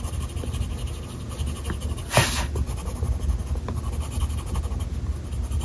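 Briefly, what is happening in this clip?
Coloured pencil scratching faintly and steadily on paper as an area is shaded in, with a few soft taps along the way.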